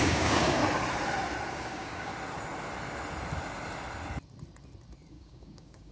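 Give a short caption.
LNER Azuma high-speed train passing close at speed.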